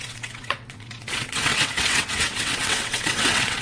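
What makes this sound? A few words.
plastic bag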